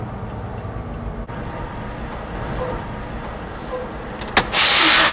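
Semi truck cab noise with the diesel engine running as the truck rolls to a stop. Near the end there is a click, then a loud hiss of air lasting about half a second that cuts off sharply: the truck's air parking brake being set.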